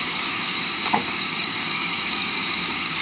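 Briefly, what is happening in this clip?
Large vertical band saw running steadily as wooden boards are fed through it, the blade cutting timber with a continuous high hiss.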